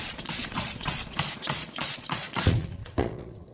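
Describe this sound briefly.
Sandpaper scraping back and forth by hand along a rusty steel air-gun tube, the International Delux Model 95's, wet with rusty water.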